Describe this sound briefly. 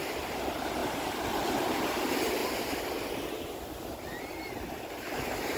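Small ocean waves breaking and washing up the beach.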